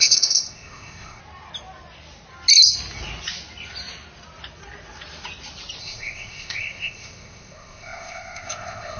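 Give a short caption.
A flock of lovebirds calling.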